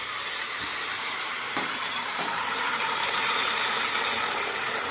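Water from a handheld sprayer running steadily into the plastic water tank of a portable evaporative air cooler, a continuous hiss that gets a little louder about two seconds in.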